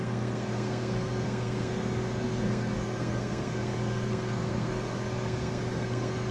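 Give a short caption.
Steady fan and electrical hum: an even hiss with several faint steady tones underneath, unchanging throughout.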